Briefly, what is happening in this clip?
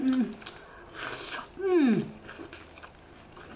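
A person chewing food with the mouth close to the microphone.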